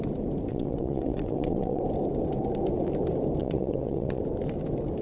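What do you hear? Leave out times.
Wood fire crackling in a fireplace.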